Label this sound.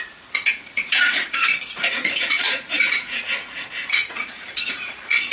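dishes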